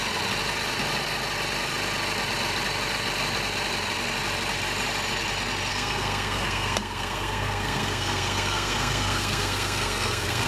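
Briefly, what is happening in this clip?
Small engine inside a large-scale RC model tank, running steadily at idle on a test run.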